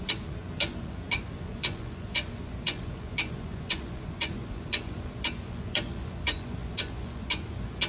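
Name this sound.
ticking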